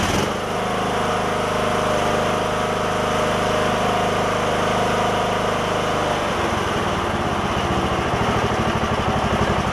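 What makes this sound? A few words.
lawn mower engine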